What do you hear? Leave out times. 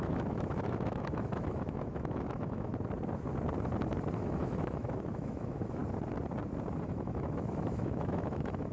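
Wind buffeting the microphone with the rumble of a car driving along a city street, heard from inside the car: a steady, loud noise with frequent crackles.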